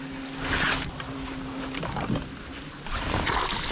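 Handling noises aboard a small fishing boat. A faint steady hum runs through the first two seconds, with a sharp knock about a second in. From about three seconds a louder rushing, water-like noise starts.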